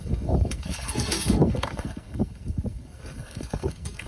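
Creek water sloshing and splashing in uneven surges as gloved hands work a trap in the shallow water, with a few short knocks of metal and sticks and wind rumbling on the microphone.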